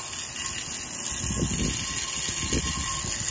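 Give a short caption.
Garden hose spray nozzle hissing steadily as its jet splashes onto a metal weight plate on grass, rinsing off loosened rust.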